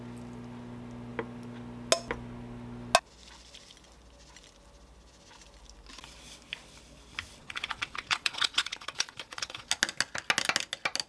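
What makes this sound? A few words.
kitchen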